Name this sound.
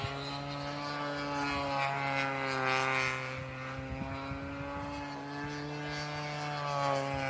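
model airplane engine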